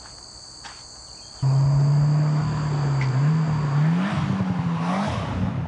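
Insects chirping steadily, then, about one and a half seconds in, a Subaru WRX's turbocharged flat-four with an Invidia R400 cat-back exhaust comes in loud, accelerating toward and past, its exhaust note stepping up in pitch as it revs.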